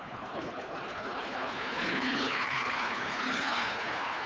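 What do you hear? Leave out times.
City street traffic.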